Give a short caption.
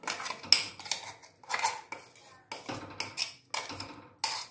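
Steel spoon scraping and knocking against the inside of a steel jar as ground paste is tapped out into a steel pan.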